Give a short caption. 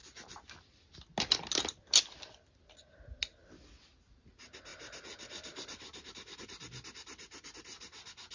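Coloured pencil shading on paper: quiet, fast back-and-forth rubbing strokes in long runs with short pauses.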